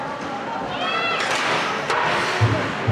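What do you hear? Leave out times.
Ice hockey play heard from the rink-side stands: skates scraping, and sticks and the puck knocking against the ice and boards, under spectators' voices.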